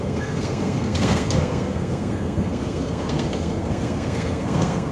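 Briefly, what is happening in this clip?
Cabin noise inside a MAZ-105 articulated city bus under way: a steady rumble from the running gear and road, with a faint steady whine. Several sharp knocks come through it at irregular intervals.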